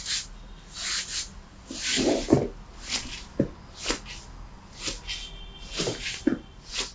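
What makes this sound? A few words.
massage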